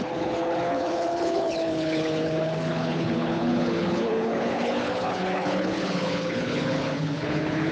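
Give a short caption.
Several race car engines at full throttle, their pitches climbing and dropping over one another as the cars change gear and pass.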